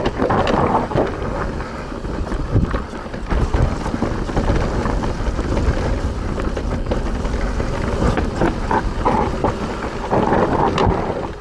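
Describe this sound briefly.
Santa Cruz Bullit electric mountain bike rolling down a dirt trail: steady tyre noise over dirt and leaves, with frequent clatters and knocks from the bike over bumps and roots.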